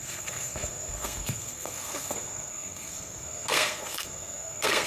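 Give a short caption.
A series of sharp knocks or strikes.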